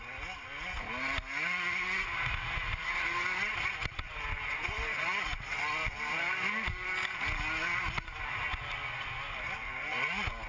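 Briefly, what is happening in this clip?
Motocross bike engine revving up and down, its pitch repeatedly rising and falling with throttle and gear changes as it rides over a dirt track. A heavy rumble of wind buffets the on-bike camera's microphone.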